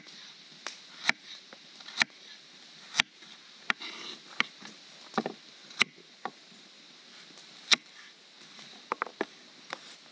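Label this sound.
knife chopping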